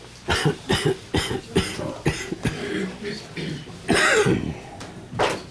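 A person coughing: a run of short coughs, then one louder, longer cough about three and a half seconds in and a last one near the end.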